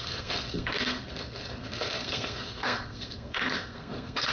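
Craft supplies handled on a tabletop: four short knocks and rattles at irregular gaps, as tools and a plastic glue bottle are picked up and set down.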